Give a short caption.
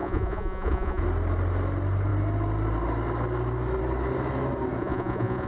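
Telehandler's diesel engine running under load as it works, its engine note shifting up and down in steps as the revs change.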